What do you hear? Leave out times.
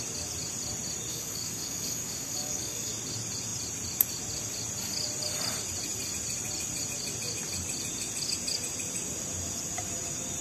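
Night insects chirring steadily: a constant high-pitched buzz with a rapidly pulsing trill beneath it. A few soft clicks and knocks come from camp gear being handled.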